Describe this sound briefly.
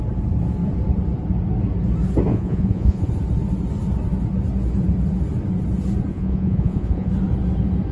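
Running sound of a JR West 321 series electric multiple unit with Mitsubishi IGBT-VVVF traction equipment, heard inside the passenger car: a steady rumble of wheels on rail and traction motors while the train runs between stations.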